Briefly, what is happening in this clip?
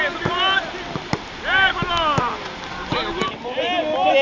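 Footballs kicked back and forth in a passing drill: repeated sharp thuds of boots striking the ball, with players' shouted calls in between.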